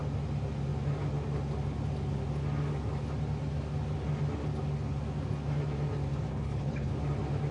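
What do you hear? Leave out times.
Excavator engine running at a steady pitch, heard from inside the cab.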